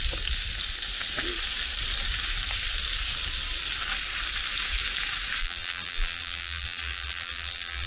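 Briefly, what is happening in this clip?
Sausages sizzling in a small square frying pan over a campfire.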